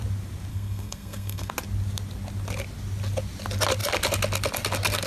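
Hard plastic surprise egg handled and shaken in the hand, giving faint scattered clicks and then a quick run of rattling plastic clicks about four seconds in.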